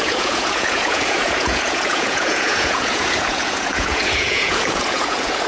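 Footsteps and brush rustling in snow on a steep slope, over a steady even hiss. A sharp click at the very start and a few soft thuds of steps about three and a half to four and a half seconds in.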